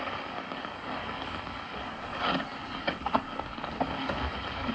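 Gilfillan 711T tube radio being tuned across the AM band: hiss and static with short snatches of stations breaking through, about two and a half seconds in and again a little later. The reception is noisy, which the owner puts down to interference from a running refrigerator.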